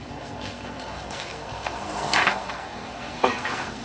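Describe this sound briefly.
Pieces of scrap metal clinking and clanking as they are handled, about eight separate knocks, each with a short ring.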